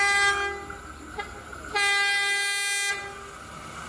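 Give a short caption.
KAI multiple-unit passenger train sounding a multi-tone horn.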